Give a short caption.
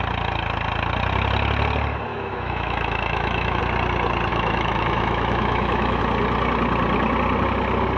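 Massey Ferguson 260 tractor's three-cylinder diesel engine running under load as it pulls a tine cultivator through the soil.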